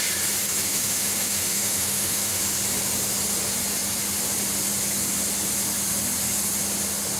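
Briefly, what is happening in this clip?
Overcharged alkaline D-cell batteries venting with a loud, steady hiss, driven at about 72 V AC until they cook, over a steady 50 Hz mains transformer hum.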